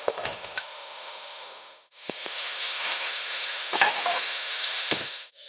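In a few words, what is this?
pumpkin seeds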